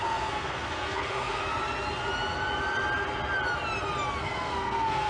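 Emergency vehicle siren wailing in a slow rise and fall: the pitch sinks, climbs again about a second in, then sinks again. Under it is a steady hum of city noise.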